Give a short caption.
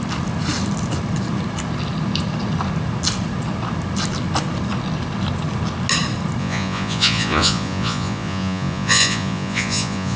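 Close-miked eating sounds: a person chewing and slurping vermicelli noodles, with scattered short wet mouth clicks, a few of them louder, over a steady low hum.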